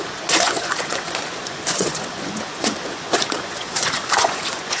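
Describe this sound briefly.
A wooden pole jabbing into and breaking thin shelf ice at the edge of a river, with irregular cracks and knocks and water sloshing and trickling.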